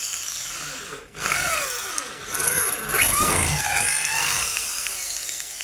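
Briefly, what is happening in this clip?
Corded electric drill boring into a weathered hardwood plank. Its motor whine rises and falls in pitch as the trigger is eased and squeezed.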